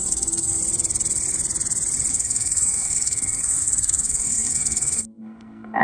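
An insect's continuous high-pitched trill, finely pulsed and cricket-like, that cuts off suddenly about five seconds in. Right at the end a toad's croak begins.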